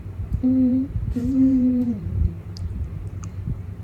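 A woman humming quietly with closed lips: two held notes, the second a little longer and sliding down at its end, then a few faint clicks.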